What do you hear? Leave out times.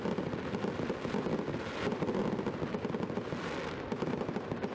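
A barrage of ground-fired fireworks.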